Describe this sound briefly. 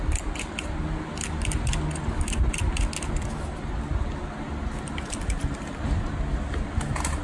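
Light clicks and ticks of a small die-cast toy car being handled and turned over in the fingers.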